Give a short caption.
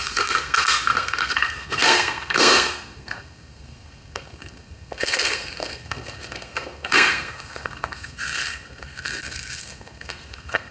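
Handling of a plastic pencil case and a metal tin: irregular sharp clicks, knocks and taps, with short rattles of small beads and sprinkles being shaken out into glass dishes of glue, separated by quiet gaps.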